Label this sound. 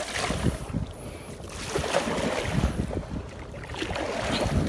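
kayak paddle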